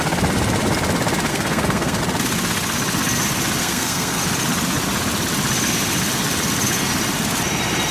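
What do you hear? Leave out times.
MV-22 Osprey tiltrotor running on deck with both proprotors turning: a loud, steady thrum of rotor blades over engine noise.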